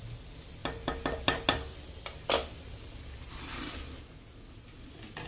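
Onions sizzling in oil in a clay pot, stirred with a metal spoon that knocks sharply against the pot about six times in quick succession about half a second in, then once more. A short rustle and two small knocks follow near the end.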